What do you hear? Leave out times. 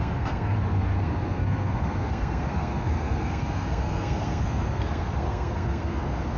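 City street ambience: a steady wash of road traffic noise from passing cars, with a low rumble.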